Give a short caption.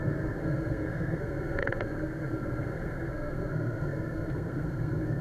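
A car driving, steady engine and road noise picked up by a dashcam microphone, with a few short sharp clicks and rattles.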